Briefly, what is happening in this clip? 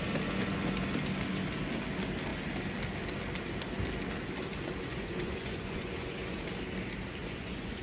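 N scale model train rolling past on its track: small metal wheels clicking over the rail joints in a fine, rain-like patter.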